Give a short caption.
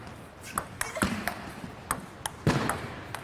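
A long table tennis rally.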